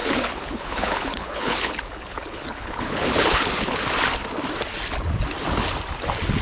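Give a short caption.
Shallow surf washing and water sloshing at the water's edge, with wind buffeting the microphone.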